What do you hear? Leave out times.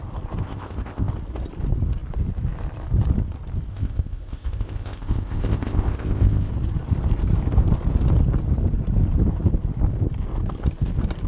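Mountain bike rolling fast down a rough dirt trail: a continuous rumble and rattle of tyres, chain and frame, with many small knocks from bumps, and wind buffeting the camera microphone.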